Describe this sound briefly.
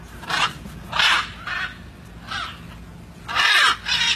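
Blue-and-yellow macaws squawking.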